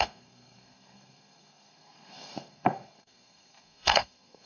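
Sharp double clicks, one right at the start and another about four seconds in, with a fainter soft rustle and a single click a little before three seconds.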